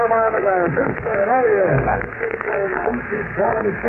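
Speech from an old radio broadcast recording, thin and narrow-band.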